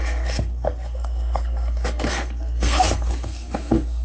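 Handling a small cardboard card box and a stack of cards in plastic toploaders: sliding and rubbing with a few sharp taps and clicks. The loudest tap comes about three seconds in, with another just before the end.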